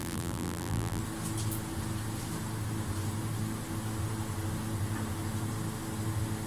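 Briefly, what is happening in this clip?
Steady hum of a spray booth's ventilation fan.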